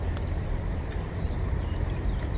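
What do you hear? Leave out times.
Knife tapping a few times on a wooden cutting board while a mackerel is cut, over a steady low rumble of outdoor wind and faint bird chirps.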